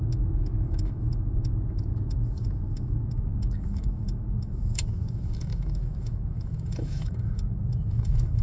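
Cabin noise of a Mercedes-Benz S63 AMG (W222) rolling slowly: a steady low engine and road rumble, with faint scattered clicks and one sharper click about four and a half seconds in.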